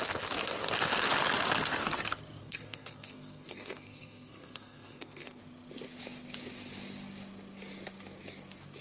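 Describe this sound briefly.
Crinkling of a Lay's potato chip bag and sandwich wrapper being handled, in three loud stretches.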